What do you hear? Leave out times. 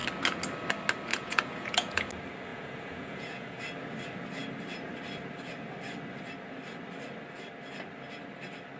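Chopsticks beating egg and chopped green onion in a glass bowl.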